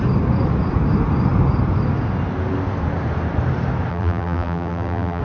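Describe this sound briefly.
City street ambience: a steady wash of traffic noise.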